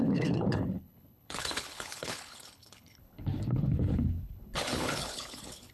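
Glass bottles smashing one after another, four crashes in all. The first and third are heavier and lower. The second and fourth are bright crashes full of clinking, tinkling shards.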